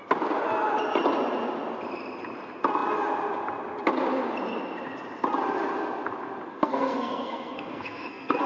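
Tennis ball bounced on an indoor hard court about six times, each bounce a sharp knock that rings on in a large, echoing arena, the routine of a player readying to serve.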